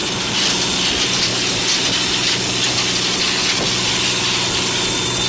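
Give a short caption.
A boat engine running steadily under a continuous rushing noise of wind and water.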